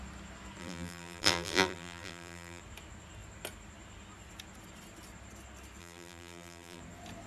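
Hand work on a TV mainboard: two or three sharp clicks about one and a half seconds in, then a few lighter ticks, over a low steady hum.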